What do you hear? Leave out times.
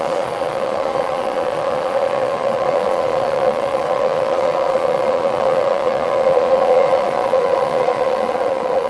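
Taipei Metro C381 train running in a tunnel, heard from inside the car.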